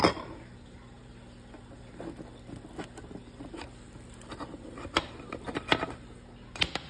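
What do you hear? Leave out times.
Cookware handling at a frying pan.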